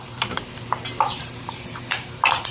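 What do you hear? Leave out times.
Irregular sharp clicks and crackles from a pan of pork skins frying in very hot lard.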